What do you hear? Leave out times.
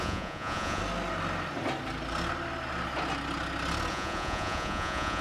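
John Deere 410G backhoe loader's diesel engine running steadily.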